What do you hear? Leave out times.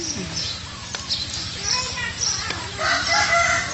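Small birds chirping steadily in the background.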